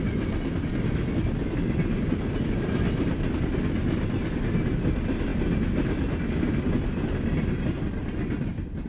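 Freight train's hopper cars rolling past, steel wheels running on the rails. The sound fades away near the end as the last car passes.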